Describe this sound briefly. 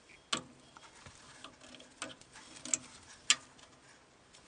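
Steel axle parts, a drive shaft tube, slip yoke and stub axle, clinking and knocking as they are handled and set in place.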